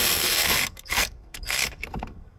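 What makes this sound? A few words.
power tool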